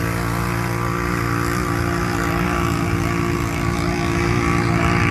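ATV engine at full throttle on a mud drag run: a loud, steady drone that holds an almost constant pitch, with a hiss over it.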